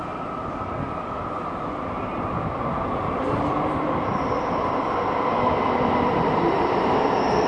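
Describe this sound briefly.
Electric commuter train arriving through a subway tunnel and running into an underground platform.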